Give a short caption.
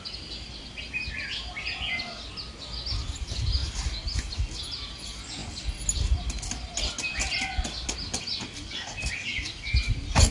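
Small birds chirping faintly and repeatedly in short high notes.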